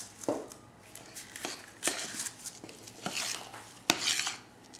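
A spoon scraping and clinking against a stainless steel saucepan as thick batter is scooped out to fill muffin cups. There are several separate scrapes and clinks, the sharpest one about four seconds in.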